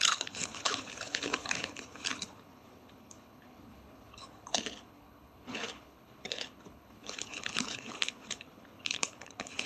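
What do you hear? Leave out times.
Close-up crunching and chewing of a crisp fried dried-macaroni snack (makaroni kering), eaten piece by piece: irregular crisp crunches with quiet gaps between bites.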